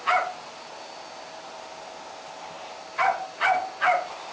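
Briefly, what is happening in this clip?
West Highland White Terrier barking at a vacuum cleaner: about thirty sharp, high-pitched yaps in quick twos and threes with short pauses between. The vacuum cleaner runs steadily underneath.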